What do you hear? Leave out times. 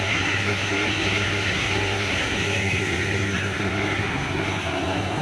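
Bangladesh Railway intercity passenger train rolling slowly past on the track: a steady, loud mechanical drone with the rumble of coach wheels on the rails.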